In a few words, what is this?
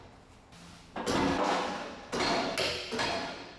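metal clanks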